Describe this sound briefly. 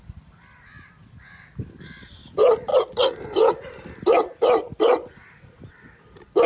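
Pakistani bully-type dog barking.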